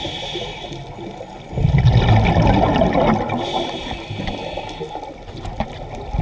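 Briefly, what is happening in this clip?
Scuba diver breathing through a regulator underwater: a thin hiss on each inhale.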